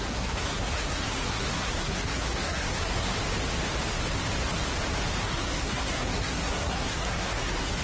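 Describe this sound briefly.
Heavy rain as a steady, even hiss, with no separate drops or thunder.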